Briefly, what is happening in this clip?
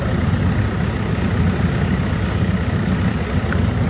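Suzuki Let's 4 Palette scooter's small four-stroke single-cylinder engine idling steadily.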